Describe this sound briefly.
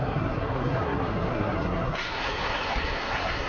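Humvee's diesel engine and tyres heard from inside the moving vehicle as a steady low rumble.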